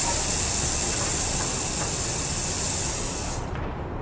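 Steady high-pitched hiss with a low background rumble beneath it, cutting off suddenly near the end.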